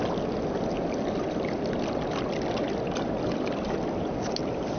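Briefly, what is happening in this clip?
Steady rushing roar of water pouring through the dam's spillway into the tailwaters, with a few faint ticks.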